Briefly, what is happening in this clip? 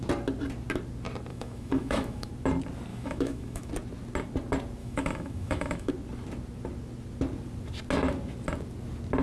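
Needle-nose pliers gripping and pulling airgun darts out of a dartboard: scattered light metallic clicks and taps.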